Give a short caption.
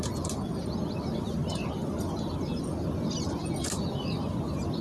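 Fishing reel being cranked, its gears ratcheting, over a steady low rumble.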